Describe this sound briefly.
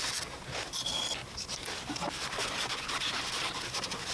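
A rag scrubbing with acetone at baked-on gasket residue on the gasket face of a Yamaha Warrior 350's cylinder head, an irregular rubbing and scratching.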